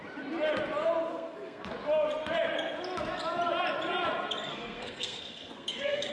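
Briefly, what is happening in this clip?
Basketball game sounds in a large hall: a ball bouncing on the hardwood court and players' sneakers, with voices throughout.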